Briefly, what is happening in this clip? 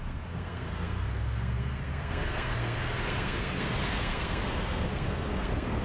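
A car pulling away from a standstill and driving on at road speed.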